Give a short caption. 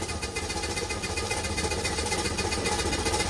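Ceiling fan running at speed: a steady motor hum and blade whir, with a few sharp knocks scattered through.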